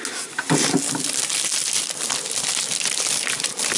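Packaging crinkling and rustling as hands rummage through a mail package, a dense run of small crackles.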